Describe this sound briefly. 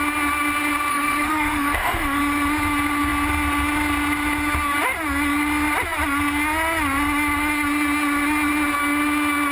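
Two-stroke nitro glow engine of a radio-controlled model boat running at high speed, heard from on board: a loud, steady high-pitched whine.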